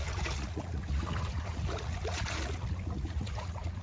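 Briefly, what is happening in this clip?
Wind buffeting the microphone in uneven gusts over a low steady rumble, with waterside ambience beneath.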